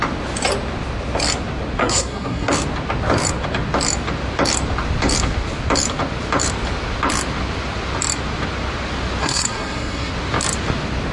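Hand ratchet wrench clicking in short back-strokes, roughly two clicks a second with uneven spacing, while a bolt is turned on the wagon's floor. A steady low hum runs under it.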